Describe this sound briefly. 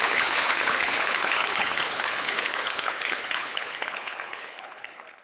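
Audience applauding.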